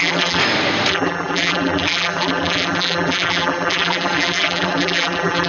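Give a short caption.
Steady machinery noise from an automated glass-sheet loading and cutting line.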